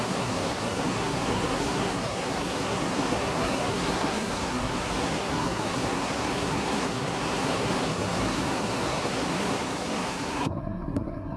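Bow wave of a large ship rushing and foaming along the hull: a loud, steady wash of water. About ten and a half seconds in it cuts abruptly to a quieter, lower rumble of wind buffeting the microphone over churning water.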